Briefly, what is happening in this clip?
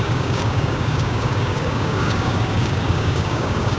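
Steady low outdoor rumble, typical of distant road traffic, with a few faint clicks.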